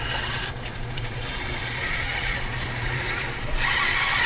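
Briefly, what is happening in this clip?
Micro-scale (SCX24-size) RC rock crawler driven by a prototype Little Guy Racing Parts brushless motor on 3S, its motor and geared drivetrain whining as it climbs over rocks.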